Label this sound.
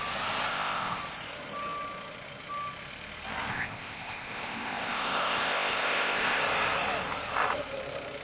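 reversing alarm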